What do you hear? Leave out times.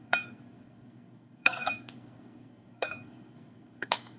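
A utensil clinking against a ceramic bowl several times, each knock ringing briefly.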